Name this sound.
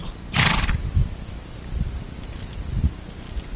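horse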